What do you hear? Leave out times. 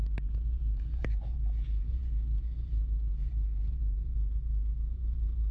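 Mosquito turbine helicopter running.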